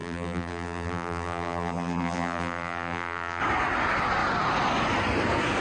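A car passing close by on the street: engine and tyre noise swelling steadily to a peak near the end, then falling away.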